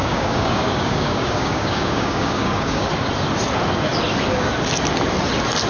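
Steady low outdoor background rumble, like distant city traffic, with a few faint short high chirps and light clicks.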